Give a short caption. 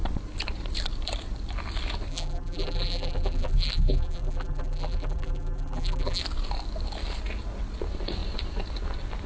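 Close-miked eating: repeated bites and chewing of green cakes taken from a spoon, with scattered crisp crunches and mouth clicks over a steady low hum.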